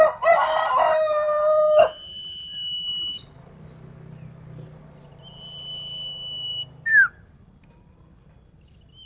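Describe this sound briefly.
Caged ioras (sirtu and cipoh) calling.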